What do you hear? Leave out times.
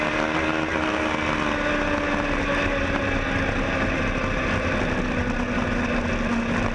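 Legend race car's Yamaha 1200 cc four-cylinder motorcycle engine at racing speed, heard from inside the cockpit.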